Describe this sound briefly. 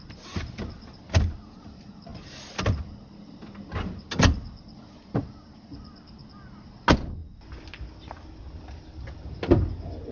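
Renault Kangoo van's doors and fittings being handled: a long series of separate thumps, clunks and latch clicks as doors are opened and shut.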